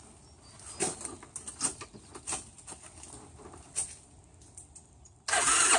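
Scattered knocks and rustles of the rider settling onto a loaded Kymco Xciting 500 scooter, then about five and a half seconds in its single-cylinder engine is started: a brief crank, then it catches and runs at a steady idle.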